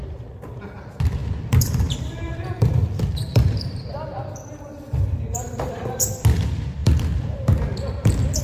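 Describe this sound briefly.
Basketball bouncing on a hardwood gym floor during a pickup game, a series of sharp, irregular knocks, with players' voices calling out in a large, echoing gym.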